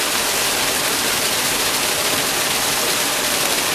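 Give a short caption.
Steady, even rush of a waterfall's falling water.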